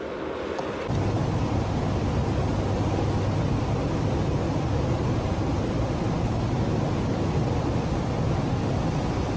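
Steady low rumbling noise of moving air, which starts abruptly about half a second in.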